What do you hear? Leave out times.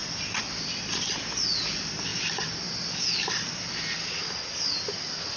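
A steady, high-pitched insect chorus of crickets or cicadas chirring.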